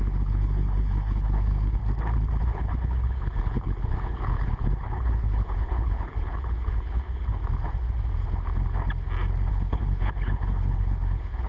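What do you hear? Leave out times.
ATV engine running steadily as the quad rides through shallow water, with the splash of the tyres over it.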